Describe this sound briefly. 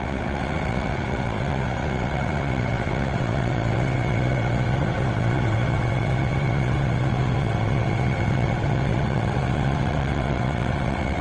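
LS 4140 tractor's diesel engine running steadily while the tractor carries a load on its front loader, with a steady high whine over the engine hum.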